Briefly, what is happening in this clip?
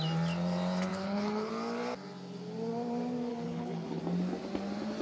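Suzuki GSX-R 750 inline-four racing engine pulling hard up through the gears and revving high, its pitch climbing in long sweeps and dropping back several times as the bike shifts and slows for bends. The sound jumps abruptly a few times.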